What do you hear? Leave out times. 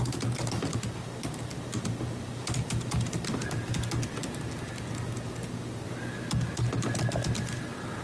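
Typing on a computer keyboard: irregular runs of key clicks with short pauses between, over a faint steady low hum.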